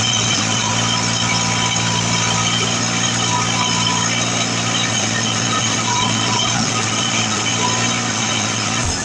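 Compact loader tractor's engine running steadily, then shut off about eight and a half seconds in, its note sinking as it winds down and stops.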